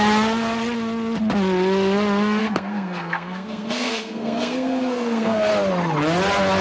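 Rally car engines running hard as the cars pass on a special stage. The engine note holds high, then sags and climbs again twice, with gear changes and lifts of the throttle, the second dip deeper near the end.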